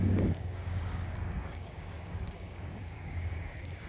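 Wind buffeting the microphone: a loud gust in the first half second, then a steadier low rumble.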